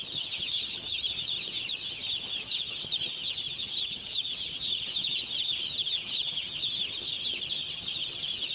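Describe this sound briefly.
A large flock of young chicks peeping all at once: a dense, steady chorus of overlapping high-pitched cheeps.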